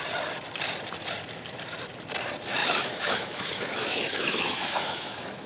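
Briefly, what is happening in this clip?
Brushless electric motor of a HobbyKing Rattler 1/8-scale 4WD RC buggy on a 2S battery, whining up and down in bursts of throttle, with its tyres scrabbling over hard dirt and dry leaves.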